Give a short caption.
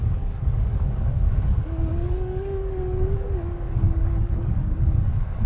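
Wind buffeting the microphone of a skier's camera during a downhill run.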